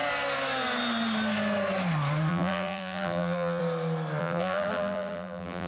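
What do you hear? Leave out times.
Rally cars at full speed on a tarmac stage, one after another, engines revving hard.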